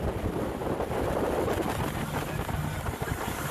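Four outboard motors on a fishing boat running at speed, a steady low drone, with wind buffeting the microphone and the rush of the hull through the water.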